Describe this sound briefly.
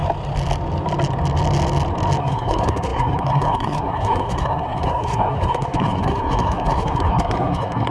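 Steady rush of wind and road noise on a helmet-mounted camera while cycling along a city road, with motor traffic running alongside.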